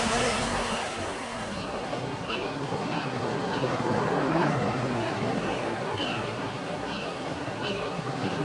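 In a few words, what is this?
water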